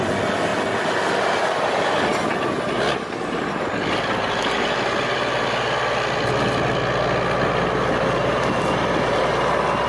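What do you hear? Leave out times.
New Holland Versatile 9684 four-wheel-drive tractor running steadily under load while pulling a ripper through the soil. The sound is its Cummins 855 cubic inch six-cylinder diesel.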